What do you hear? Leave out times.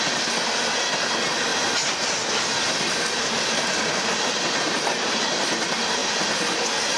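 Union Pacific coal train's hopper cars rolling past at speed: a steady, loud rumble and clatter of steel wheels on rail, with a faint high wheel squeal now and then.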